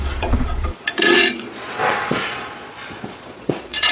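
Ratchet wrench with a 10 mm socket clicking in short, faint raspy bursts as it unbolts a steel bracket, with a few light metal clicks.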